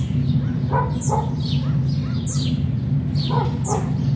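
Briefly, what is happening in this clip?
Songbirds chirping: many short, high, downward-sweeping chirps repeating throughout.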